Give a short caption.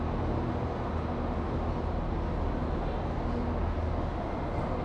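Irish Rail 22000 Class InterCity diesel multiple unit pulling slowly into a terminus platform, its underfloor diesel engines running with a steady low drone.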